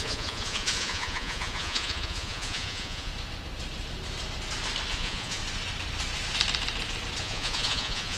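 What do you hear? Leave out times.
Computer keyboard being typed on: irregular runs of key clicks over a steady low hum.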